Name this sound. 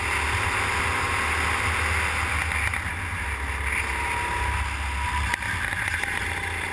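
go-kart engine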